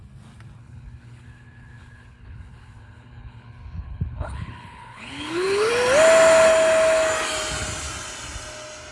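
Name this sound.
ducted fan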